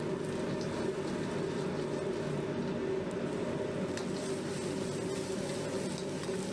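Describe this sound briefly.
Eggs sizzling in hot oil in a carbon-steel wok while a metal wok ladle breaks and stirs them, scraping and tapping against the pan.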